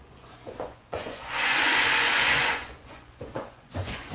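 Something slid across a tabletop: a steady scraping hiss lasting about a second and a half, with a few light knocks around it.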